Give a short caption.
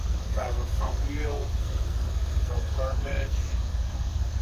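Car engine idling: a steady low rumble.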